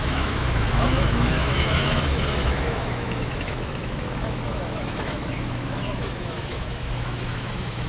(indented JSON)
{
  "title": "南機場夜市, Wanhua Dist. - Walking in the night market",
  "date": "2017-04-28 16:58:00",
  "description": "Walking in the night market, traffic sound",
  "latitude": "25.03",
  "longitude": "121.51",
  "altitude": "12",
  "timezone": "Asia/Taipei"
}